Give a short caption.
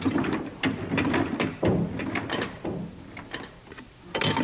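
An irregular run of sharp clicks and knocks with denser scraping in between.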